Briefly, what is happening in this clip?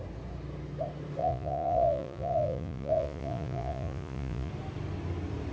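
Caged spotted doves (tekukur) cooing.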